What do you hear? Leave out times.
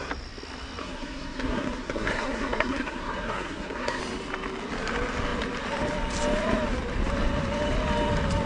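Mountain bike riding down a dirt trail.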